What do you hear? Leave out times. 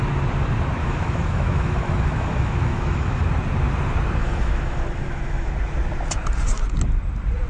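Steady low rumble of outdoor background noise.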